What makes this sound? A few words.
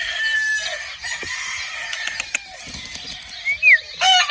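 rooster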